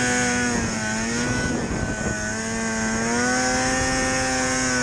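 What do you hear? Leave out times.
Two-stroke engine of a Polaris RMK snowmobile running under throttle in deep powder, its pitch rising and falling again and again as the rider works the throttle through turns.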